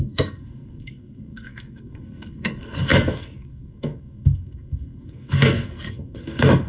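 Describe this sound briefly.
Kitchen prep sounds.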